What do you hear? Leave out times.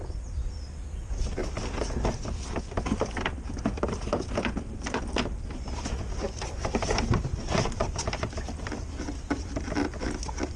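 Irregular clicks, scrapes and rustles of gloved hands working a rubber grommet loose and pulling the old aerial cable through the car's scuttle panel.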